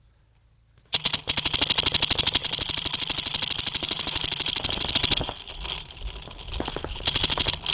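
Paintball marker firing a rapid, evenly spaced string of shots for about four seconds, then stopping. A second short burst follows near the end.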